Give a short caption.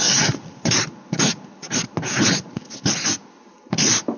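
Felt-tip marker writing.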